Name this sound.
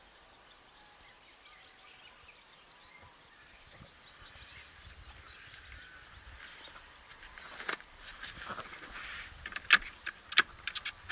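outboard motor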